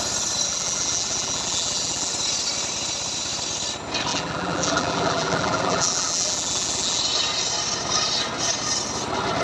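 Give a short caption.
Homemade bench circular saw ripping a mahogany plank lengthwise: a continuous loud cutting rasp from the blade in the wood.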